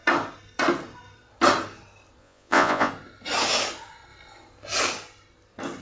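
About ten short knocks and scrapes, with one slightly longer rubbing noise a little past the middle, as peeled boiled baby potatoes are put into a non-stick pan of hot oil.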